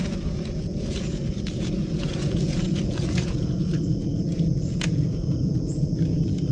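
Leaves rustling and a few sharp snips of scissors cutting hardy kiwi fruit from the vine, over a steady low background noise and a faint steady high tone.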